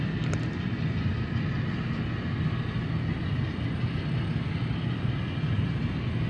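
Model trains running on a layout: a steady rumble of wheels on track with motor hum, and a single small click about half a second in.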